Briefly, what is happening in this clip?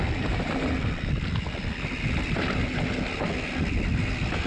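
Mountain bike riding fast down a dirt singletrack: wind buffeting the microphone over tyre noise on dirt and the frame rattling and knocking over bumps.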